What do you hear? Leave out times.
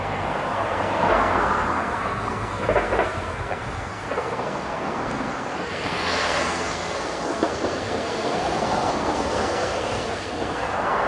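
Hiroshima Electric Railway streetcars running along a city street with road traffic, their noise swelling and fading as they pass, with a few sharp knocks of tram wheels over rail joints.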